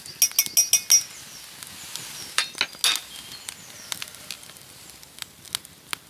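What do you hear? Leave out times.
Wood campfire crackling with sharp pops.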